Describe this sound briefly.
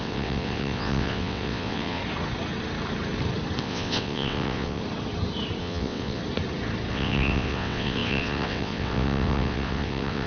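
Steady low rumble of road traffic waiting at the crossing.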